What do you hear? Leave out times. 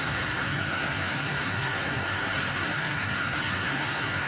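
Steady, unchanging hum and hiss with a faint high whine, like a fan or appliance running.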